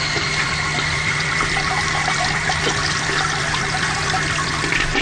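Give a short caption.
Toilet flushing.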